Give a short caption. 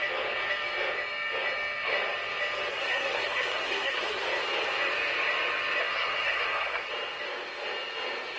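O-scale three-rail model trains running: a steady rumble and whir of the wheels and motors on the track as a Southern Pacific Daylight steam locomotive and its passenger cars pass, with steady high tones running through it.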